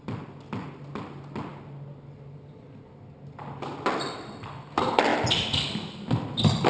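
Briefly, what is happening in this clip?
Squash ball and players' shoes on an indoor court. A few short shoe squeaks on the wooden floor and scattered ball taps come first.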